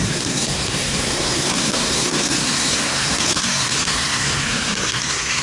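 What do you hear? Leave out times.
Seibu 4000 series N gauge model train running by on curved track.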